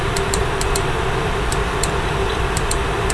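Light, irregular clicks, often in pairs, from a stylus tapping on a pen tablet while handwriting, over a steady background hiss and hum.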